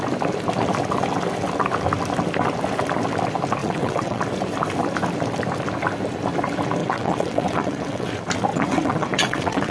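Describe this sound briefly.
Thick chicken gravy boiling hard in a steel kadhai: a steady bubbling with many small pops.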